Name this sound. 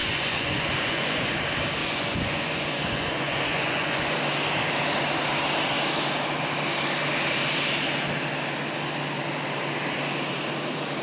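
jet engine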